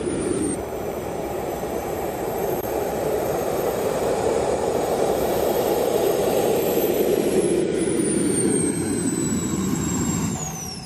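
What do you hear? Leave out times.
A J-10 model jet's engine.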